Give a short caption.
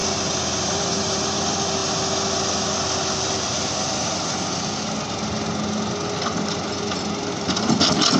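Diesel engines of a Halla wheeled excavator and nearby tractors running steadily under load.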